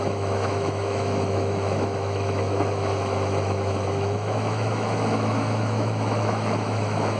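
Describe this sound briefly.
Outboard motor pushing a small aluminium boat along a river at steady speed, with wind on the microphone and water rushing past the hull.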